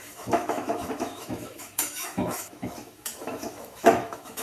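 A steel spoon stirring and scraping a thick gongura leaf paste around a metal kadai, in a run of irregular scrapes and knocks against the pan.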